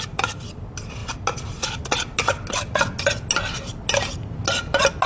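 A fork scraping and tapping inside a tin can and against a stainless-steel mixing bowl as drained tuna is worked out of the can: an irregular run of light metal clicks and clinks, a few a second.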